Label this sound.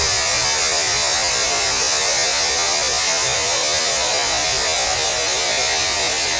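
electrical hum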